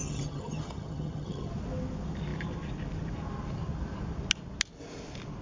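Two sharp clicks about a third of a second apart, a little past halfway, from pressing the buttons of an e-bike handlebar control switch, over a steady low hum.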